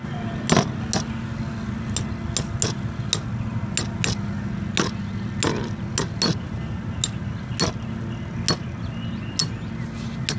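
Two Metal Fight Beyblades, Galaxy Pegasus W105R2F and Sol Blaze V145AS, spinning in a plastic stadium. Their metal wheels collide in about twenty sharp clicks at irregular intervals over a steady low hum.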